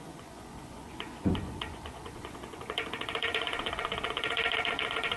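Cup-and-cone bicycle hub axle being wiggled by hand, clicking as it shifts in slightly loose bearings: the small play left on purpose before the quick-release skewer is clamped. A few light clicks and a single knock come first, then from about three seconds in a fast, even run of clicks.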